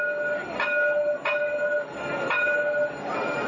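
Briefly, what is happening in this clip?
Modern low-floor electric tram passing close by.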